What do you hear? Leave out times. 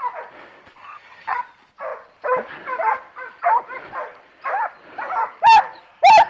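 Hunting dogs giving tongue on a wild boar's trail.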